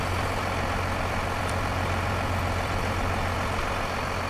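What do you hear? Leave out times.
Steady sound of farm diesel engines idling.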